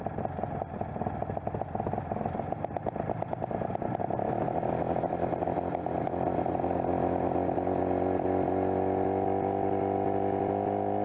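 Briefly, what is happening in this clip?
Homemade coaxial helicopter's engine running unevenly just after starting.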